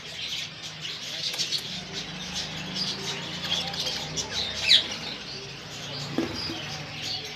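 Budgerigars chirping and chattering in a cage: many short, high chirps, with one loud downward-sliding chirp about four and a half seconds in, over a steady low hum.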